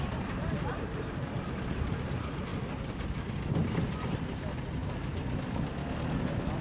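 Four-cylinder engines of WWII-era jeeps running at low speed as they drive slowly past, a steady low rumble.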